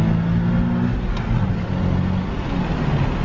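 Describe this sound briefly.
A Nissan 370Z's V6 engine, heard from inside the cabin, rising and falling in pitch several times as the car is accelerated and shifted through the gears of its manual gearbox. Steady road and cabin rumble sits underneath.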